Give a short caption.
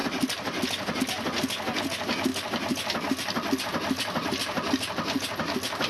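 Old black Ruston-pattern 'desi' horizontal single-cylinder diesel engine with a large flywheel running steadily, a loud, even rhythmic beat with mechanical clatter from the valve gear.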